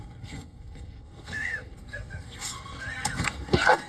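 A dog yelping and whining in short, high, wavering cries, several in quick succession, louder and more crowded together near the end.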